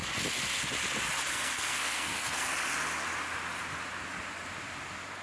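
Car tyres hissing on a wet road as a vehicle passes, the hiss swelling and then fading away, in falling rain. A low engine hum runs underneath, and wind thumps on the microphone.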